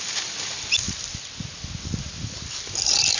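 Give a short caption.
Hands squishing and pressing wet charcoal-ash paste, wet squelches and soft slaps coming in irregular bursts.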